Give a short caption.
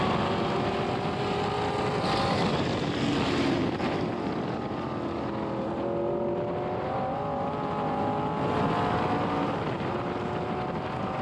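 Onboard sound of a 1966 Corvette B Production race car's V8 engine at racing pace, its pitch climbing through the gears and dropping between them.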